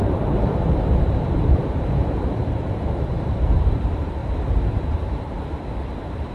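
Seoul Subway Line 1 train rumbling across the Hangang Railway Bridge, fading steadily as it moves away.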